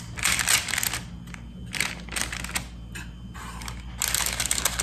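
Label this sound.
whisk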